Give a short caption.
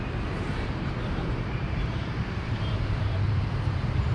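Steady road-traffic rumble from the harbourside road and the elevated highway beside it.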